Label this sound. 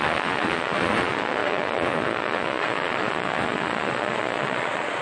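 jet engine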